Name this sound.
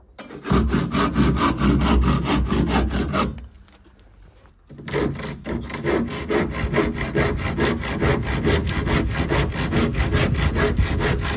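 hand saw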